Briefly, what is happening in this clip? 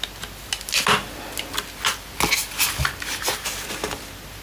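Scattered clicks and taps of craft tools being handled on a tabletop: a marker pen and a hand-held hole punch.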